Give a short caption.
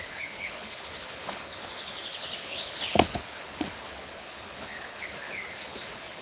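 Rocks being set onto a dry-stacked stone wall.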